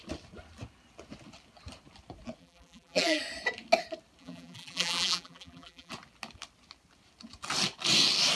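Wrapping paper being torn off a gift box by hand: three short rips about three, five and eight seconds in, the last the longest and loudest, with light rustling and tapping between.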